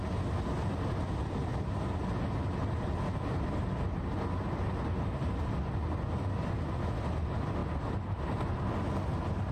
Recorded from inside a car going ~65MPH with a broken Skullcandy headset microphone. All windows were open.
Car, driving, noise, open, white, whitenoise, wind, window, windows